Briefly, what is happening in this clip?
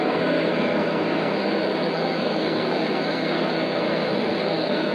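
Loud, dense droning noise from a live experimental performance, unbroken throughout, with a low steady hum underneath that steps to a slightly different pitch a few times.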